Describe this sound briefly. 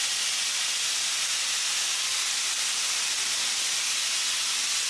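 Steam locomotive.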